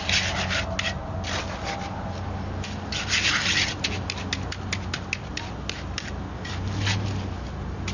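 Hand trowel scraping and smoothing wet concrete at the top of a round footing form: a run of short, gritty scrapes, with one longer scrape about three seconds in.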